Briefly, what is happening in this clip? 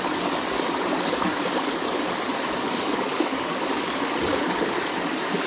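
Small mountain creek running over rocks and a short riffle: a steady rush of water.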